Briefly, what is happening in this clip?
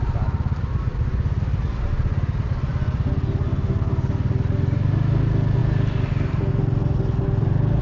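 Motorcycle engine running while riding slowly, under a loud steady low rumble.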